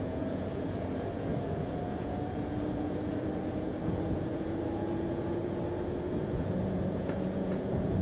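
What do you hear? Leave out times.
Shinkansen train running, heard from inside a passenger car: a steady rumble of wheels on rail.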